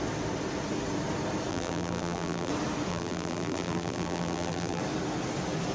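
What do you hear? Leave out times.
Running machinery of a popcorn production line: electric motors and conveying equipment in a steady, loud drone with a constant hum.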